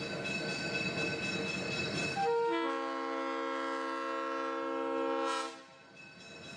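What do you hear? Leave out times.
Diesel locomotive approaching, its engine and wheels growing steadily louder. Its air horn sounds a chord in two long blasts.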